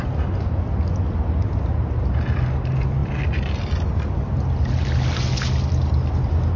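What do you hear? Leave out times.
Sloshing and splashing of shallow floodwater as a long-handled tool is worked through it, dragging up clumps of wet pine straw and leaves to clear a clog.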